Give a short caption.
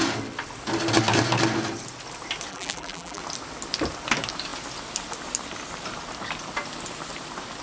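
Hot oil in a deep fryer sizzling and bubbling around a wire basket of fish cakes and dumplings, with light clicks and clinks of the metal basket.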